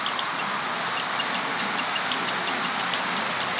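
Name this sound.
animal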